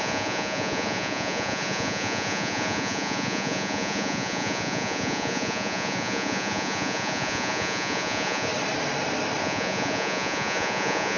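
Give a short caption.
1000B wire bunching machine line running: a steady, loud mechanical noise from the machinery, unbroken throughout.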